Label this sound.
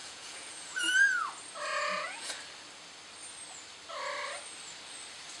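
kitten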